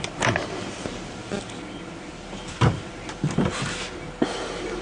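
Clear plastic lid of a Nagra III reel-to-reel tape recorder being pressed shut and latched: a few sharp clicks and knocks of plastic and metal catches, the loudest about three seconds in.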